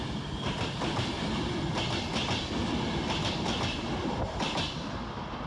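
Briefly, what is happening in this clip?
Class 390 Pendolino electric train passing through the station without stopping, its wheels clattering rhythmically over rail joints.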